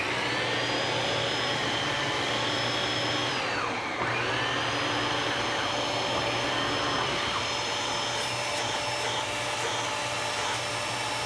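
Dyson DC17 upright vacuum cleaner switched on for a test run after repair, its motor starting suddenly and running steadily with a high whine. About three and a half seconds in, the pitch sags briefly and then recovers.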